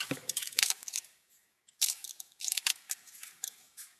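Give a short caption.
Small Phillips screwdriver unscrewing the screws of a laptop's bottom panel: a run of scratchy clicks and taps from the driver, screws and case being handled.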